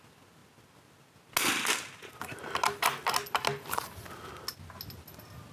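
A single shot from a CZ BRNO Model 4 .22 Long Rifle rifle, a sharp crack with a short ring-off, just under one and a half seconds in. About a second later comes a quick run of sharp metallic clicks, the bolt being worked to eject the spent case and chamber the next round.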